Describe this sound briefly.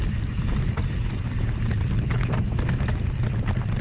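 Wind buffeting the microphone of a camera riding along on a mountain bike, over a steady low rumble, with scattered knocks and rattles from the bike on rough trail.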